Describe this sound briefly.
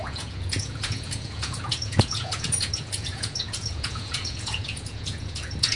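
Small splashes and drips of water as a Bengal cat paws and scoops at shallow water in a bathroom sink: a quick, irregular patter of splashes.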